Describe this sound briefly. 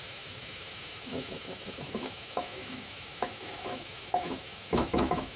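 Food frying in butter in a pan, sizzling steadily while a utensil stirs and scrapes it around, the butter hot enough to be browning.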